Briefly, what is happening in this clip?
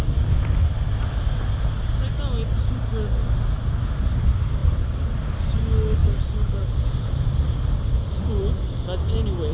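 Wind rushing over the camera microphone in flight under a tandem paraglider: a steady, heavy low rumble.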